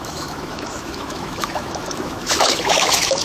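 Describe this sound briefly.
Swollen river water rushing steadily past close by, with a few short louder rustling and splashing noises as a fish is hauled in on a hand line.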